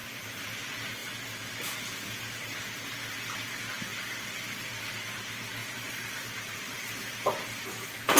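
Chicken pieces and pineapple rings sizzling steadily in a frying pan in their thick, reduced sauce. A brief loud clatter comes near the end.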